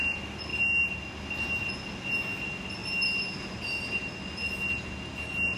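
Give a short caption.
Rubber-tyred gantry container crane travelling over a truck.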